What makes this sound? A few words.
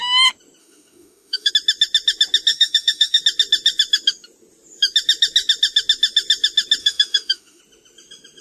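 falcon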